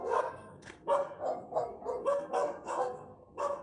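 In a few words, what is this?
dog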